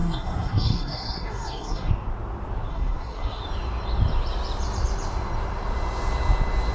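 Birds chirping here and there over the low, gusting rumble of wind on the microphone, with a faint steady high tone underneath.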